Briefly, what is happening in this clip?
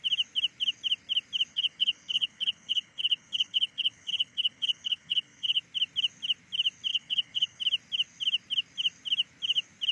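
Carolina ground cricket singing.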